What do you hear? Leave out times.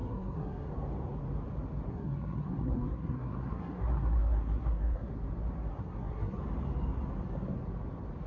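Low, steady rumble heard from inside a car waiting in traffic, with other vehicles passing outside.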